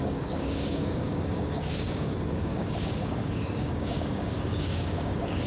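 Outdoor ambience of insects and birds: pulses of high-pitched insect buzzing, roughly one a second, with a few short high bird chirps over a steady background noise.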